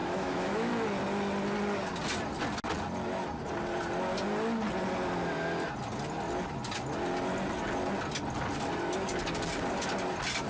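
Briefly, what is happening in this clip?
Rally car engine heard from inside the cabin, revving up and dropping back again and again as it is driven hard through the gears, with many sharp knocks of gravel and bumps striking the car's body.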